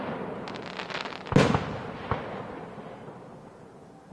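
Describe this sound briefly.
Aerial firework shells bursting overhead: a series of sharp bangs at irregular intervals, each trailing off in an echo.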